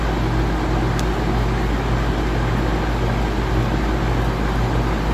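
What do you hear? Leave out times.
Steady low hum and hiss of background noise, even throughout.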